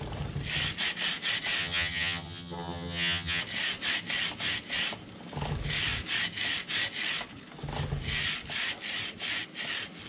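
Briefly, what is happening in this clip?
Stiff bristles of a 360-degree chain brush scrubbing a motorcycle drive chain.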